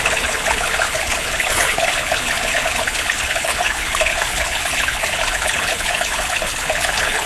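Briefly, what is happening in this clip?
Steady trickle of a small stream running over rocks.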